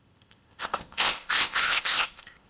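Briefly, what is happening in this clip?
DeWalt cordless impact driver hammering bolts loose, in several short bursts of rapid clattering impacts.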